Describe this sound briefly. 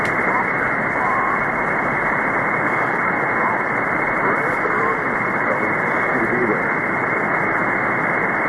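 SDRplay RSPduo receiver audio in lower-sideband mode on the 160-metre ham band: steady static hiss, cut off sharply above about 2 kHz by the sideband filter, with a weak ham operator's voice buried in the noise.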